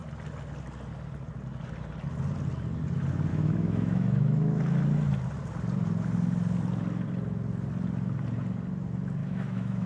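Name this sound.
boat engine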